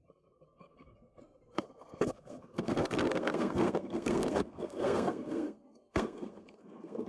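Loud scraping, rubbing and knocking right against a portable recorder's hard plastic case: contact noise on the microphone, with sharp knocks about one and a half seconds in and again about five and a half seconds in. The uploader takes it for a Sasquatch attacking the recorder.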